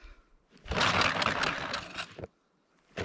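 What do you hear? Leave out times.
DIY electric snowboard's motor-driven, 3D-printed tread spinning in two bursts, a noisy grinding: the tread digs through the snow and grinds on the ice underneath.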